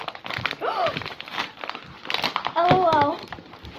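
White paper wrapping crumpling and tearing as it is pulled by hand off a toy ball, in many quick crinkles. A short voice sound comes about a second in and a longer one near three seconds.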